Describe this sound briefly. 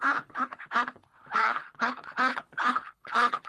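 Duck quacking: a long series of short, rapid quacks in quick runs.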